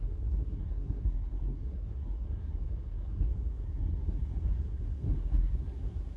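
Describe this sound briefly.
Low road and engine rumble heard inside a car's cabin while driving.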